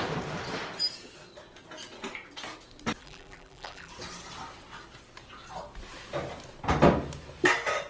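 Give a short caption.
Scattered clinks and knocks of pots and metal around a wood-fired clay stove as its fire is tended.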